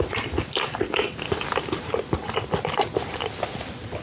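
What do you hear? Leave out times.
Close-miked chewing with the mouth closed: a run of small, wet clicks and smacks.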